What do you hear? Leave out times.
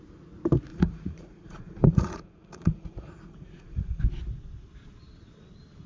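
Wooden beehive parts knocking and clattering as the lid and cover are put back on the hive: several sharp knocks.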